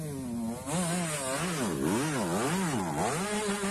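Dirt bike engine running at a fast idle, then from about a second in revved up and down repeatedly, about two blips of the throttle a second.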